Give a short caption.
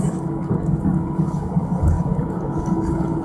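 Cabin noise of an Airbus A320 taxiing with its engines at idle.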